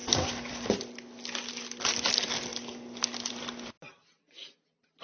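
Packaging of a boxed Easter bun being handled, crinkling and rustling with many small crackles over a steady low hum. It cuts off abruptly about three and a half seconds in, followed by a few short, separate sounds.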